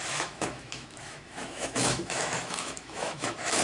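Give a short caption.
Kershaw Junkyard Dog 2 folding knife slicing the packing tape along a cardboard box's seams, in irregular scraping, rasping strokes with sharper crackling as the tape parts, and the cardboard rubbing as the box is held and shifted.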